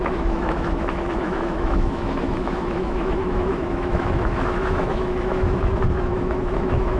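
Wired Cruiser e-bike's electric motor whining at a steady pitch that rises slightly near the end, over wind buffeting the microphone and the rumble of tyres on a dirt trail with scattered small clicks.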